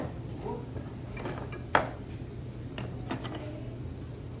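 Small side-dish bowls being shifted on a table, clinking against each other and the tabletop a few times, the loudest knock about two seconds in.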